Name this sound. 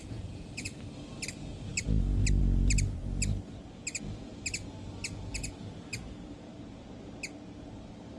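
hummingbird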